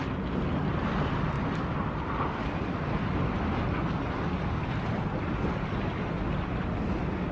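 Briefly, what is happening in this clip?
Steady low rumble of wind buffeting the microphone over harbour ambience, with no distinct events.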